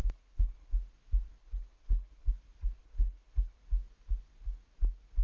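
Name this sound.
horse gait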